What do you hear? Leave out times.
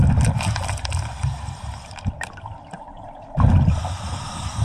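Scuba regulator breathing heard underwater.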